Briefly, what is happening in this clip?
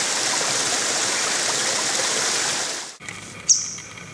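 Natural stream water and wild birds, in three cuts. First, soft trickling water under many small, high bird chirps.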